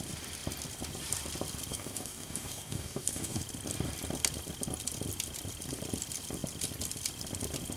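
Wood fire burning in a fireplace: irregular crackles and sharp pops over a low, steady rumble of flames.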